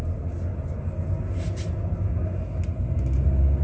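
Low, steady drone of a car's engine and road noise heard from inside the cabin while driving, getting a little louder near the end.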